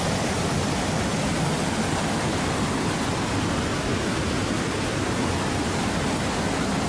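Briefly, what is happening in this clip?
Steady rush of water from a waterfall and the fast-flowing stream below it.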